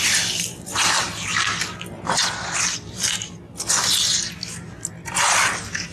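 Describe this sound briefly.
Hands crushing and crumbling wet sand-cement chunks in a plastic tub of water, in a run of irregular wet crunches and splashes.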